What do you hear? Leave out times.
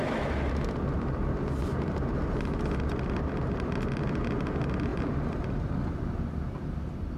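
Car driving along a paved road, heard from inside the cabin: a steady engine and road rumble.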